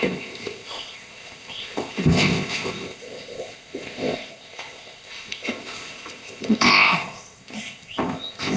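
Pet baby monkeys squeaking and squealing as they scuffle, with one louder, shrill cry near the end.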